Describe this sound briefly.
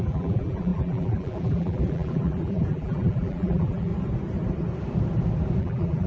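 Steady low rumble of road and engine noise inside a moving car's cabin.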